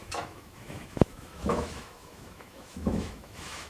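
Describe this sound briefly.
Hands pulling and tying butcher's twine around a bacon-wrapped stuffed chicken roast: scattered soft thumps and light rustles of string and meat.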